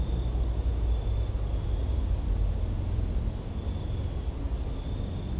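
Insects chirping in short, level, high-pitched trills that stop and start every second or so, over a steady low rumble.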